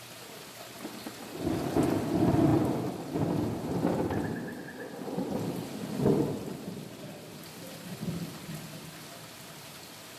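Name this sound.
thunderstorm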